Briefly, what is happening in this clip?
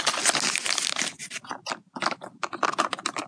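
Cardboard and plastic packaging being handled and torn open by hand.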